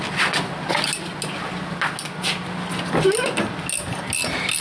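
Hand ratchet and socket on the flywheel nut of a small gasoline generator engine, refitting the nut: a few scattered metal clicks at first, then steady ratchet clicking from about three and a half seconds in as the nut is run back on.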